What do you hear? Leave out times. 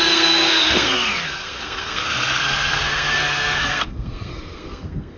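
Cordless drill driving a self-tapping screw into a mast's external sail track.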